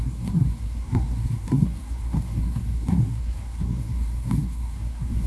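Brown tabby American shorthair cat purring, a low rumble that swells and fades about one and a half times a second with its breathing.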